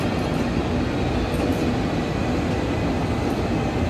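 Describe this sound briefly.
Electric passenger train rolling slowly by while shunting: a steady rumble of wheels on rails with scattered clicks, growing gradually louder.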